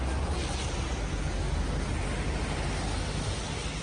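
Van driving past on a wet road, with engine rumble and tyre hiss, over steady street traffic noise.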